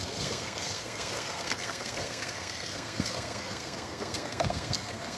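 Sea water splashing and rushing around a fishing net as it is hauled up over the side of a wooden boat, with a few dull bumps about four and a half seconds in.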